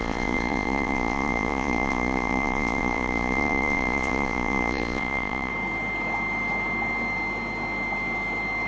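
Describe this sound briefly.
Steady machine-like hum and hiss with a constant thin high whine.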